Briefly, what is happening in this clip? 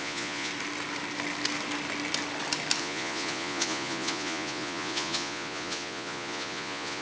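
Model electric locomotive of the Paulista 'Baratinha' running on a layout: a steady electric motor hum with a higher whine, and scattered sharp clicks.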